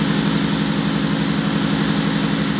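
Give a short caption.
Compressed-air paint spray gun hissing steadily as it sprays paint.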